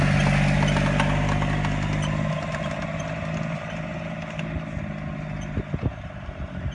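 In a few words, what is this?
UTV engine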